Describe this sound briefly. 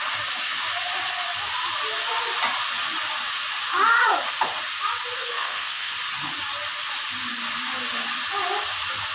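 Potato pieces frying in hot oil in a pan: a steady sizzling hiss, with occasional stirring in the pan.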